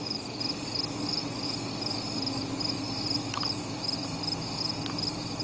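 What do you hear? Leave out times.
Night-time insect chorus: a high-pitched, evenly pulsing chirring that goes on without a break, with a steady low hum underneath.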